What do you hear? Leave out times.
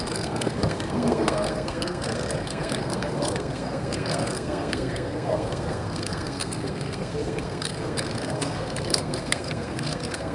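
Poker tournament room ambience: a steady murmur of many distant voices, with frequent short clicks of poker chips being handled.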